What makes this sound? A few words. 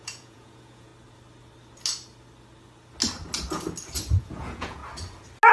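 dog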